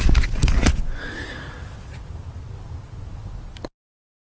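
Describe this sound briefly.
Handling noise from rummaging in a camera bag and changing lenses.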